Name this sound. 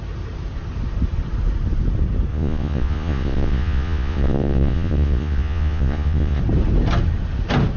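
wooden ramp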